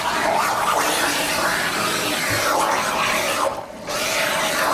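Warm running water rinsing shampoo off a dog's front legs and coat, a steady hiss of water that dips briefly just under four seconds in.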